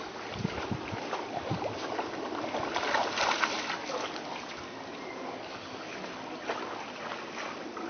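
Dogs wading and splashing through shallow pond water, with a louder burst of splashing about two and a half to three and a half seconds in as the bullmastiff runs out of the water.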